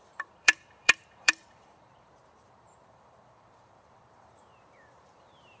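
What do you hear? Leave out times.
Sharp knocks of a Spyderco Paramilitary 2 folding knife struck hard against a wooden board to test whether its lock will fail, mostly in sets of three in quick succession; the lock holds.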